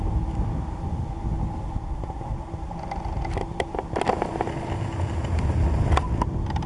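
Low, uneven rumble of wind on the microphone under a steady low hum. A run of sharp clicks and knocks comes about three to four and a half seconds in, with two more near the end.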